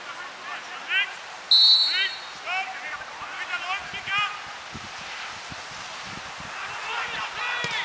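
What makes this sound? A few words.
referee whistle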